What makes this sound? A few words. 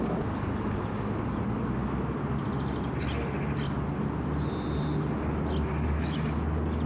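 bicycle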